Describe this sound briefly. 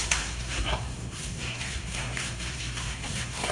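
Shallow bathwater splashing lightly as hands scrub and lather a small dog's wet fur, with many small irregular wet rubbing and sloshing noises. A steady low hum runs underneath.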